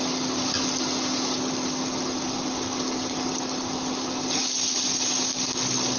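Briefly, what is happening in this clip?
Chana dal batter fritters deep-frying in hot oil in a steel pan.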